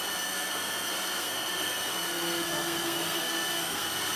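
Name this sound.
human voice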